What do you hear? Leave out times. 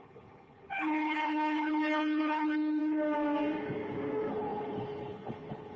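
Indian Railways EMU local train running past along the platform, its wheels rattling and clattering over the rail joints.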